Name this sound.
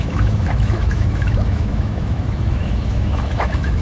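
pond ambience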